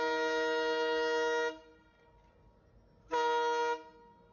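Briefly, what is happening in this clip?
Diesel locomotive engine running with a steady low, pulsing throb.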